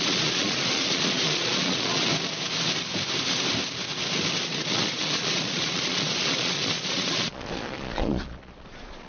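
Heavy rain in strong wind, a dense steady hiss. About seven and a half seconds in it gives way abruptly to quieter wind noise, with a loud low thump just after.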